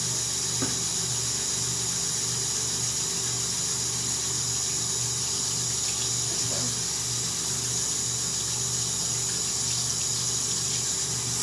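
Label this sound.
water tap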